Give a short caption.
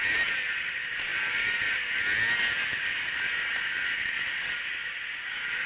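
Racing two-stroke snowmobile running at speed, heard through a helmet-mounted camera: a loud, steady rush of engine and wind noise with a few brief crackles.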